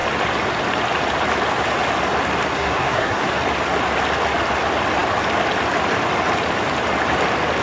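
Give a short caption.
Steady rush of flowing water from a forest stream, even and unbroken.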